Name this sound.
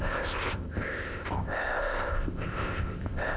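breathing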